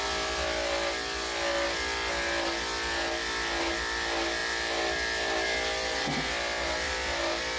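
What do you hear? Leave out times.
Electric dog grooming clippers with a number 7 blade buzzing steadily as they shave through a Yorkshire terrier's matted coat. Small clicks and flutters in the buzz come as the blade passes through the hair.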